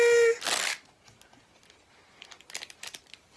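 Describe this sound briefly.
Paper party blower blown.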